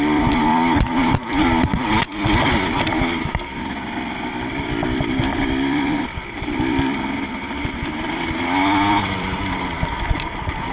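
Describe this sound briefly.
Vintage motocross motorcycle engine heard from a camera mounted on the bike, revving up and down repeatedly as it is ridden around a dirt track.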